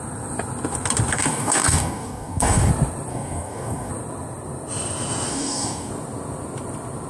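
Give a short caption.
Scattered clicks and light knocks from handling a phone and a 3.5 mm audio jack plug.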